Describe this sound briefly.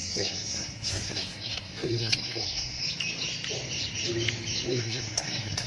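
Birds and insects chirping steadily in the background, with soft clicks of chopsticks against a bowl and chewing as noodles are eaten.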